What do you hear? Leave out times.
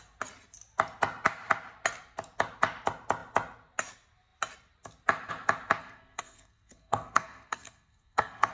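Metal cleaver mincing tomatoes on a wooden chopping board.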